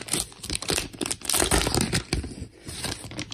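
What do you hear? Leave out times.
Foil wrapper of a Donruss football card pack being torn open and crinkled as the cards are pulled out.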